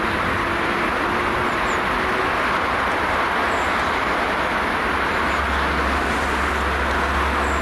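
Distant diesel locomotive hauling a freight train towards the listener, its engine a low steady drone that grows stronger about five and a half seconds in, over constant background noise. A few faint bird chirps.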